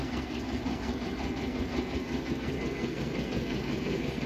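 Engine of a small open-carriage toy train idling, steady and even.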